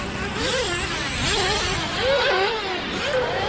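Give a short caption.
Several racing engines running at once, their pitches rising and falling as they rev and back off.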